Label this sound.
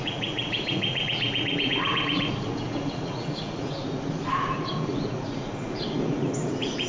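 bird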